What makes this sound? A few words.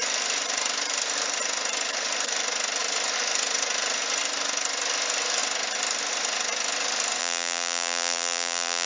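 lawn mower engine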